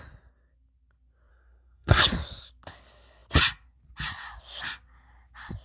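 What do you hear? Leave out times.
A person's wordless vocal sounds: a loud breathy burst, a few short sharp breaths and mouth noises.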